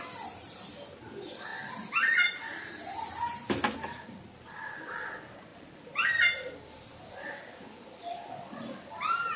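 An animal calling in the background: short rising-and-falling calls, about one every three seconds. A single sharp click comes just before the middle.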